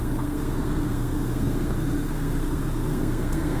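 Steady low hum and rumble of background noise on the recording, with a constant electrical-sounding hum underneath.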